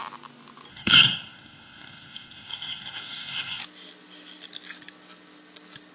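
Soft cream cheese going into a glass bowl: one sharp clink of the glass about half a second in, then faint scraping and small clicks as the cheese is pushed in.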